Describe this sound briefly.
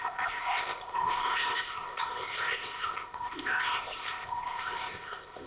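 Spatula stirring raw chicken pieces into hot spiced oil in an aluminium pressure-cooker pot, with scraping and a few sharp knocks against the metal over a soft sizzle.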